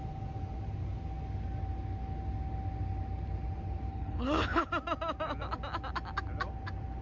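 Moving car ferry running with a steady low rumble and a constant hum. About halfway through, a person laughs briefly in short bursts.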